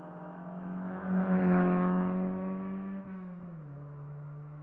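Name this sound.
rally car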